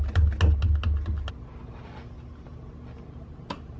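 Fingers pressing and rubbing a domed Saab emblem sticker onto a wheel center cap that sits a little loose: a quick run of small clicks and taps over dull thumps for about a second and a half, then one more click near the end.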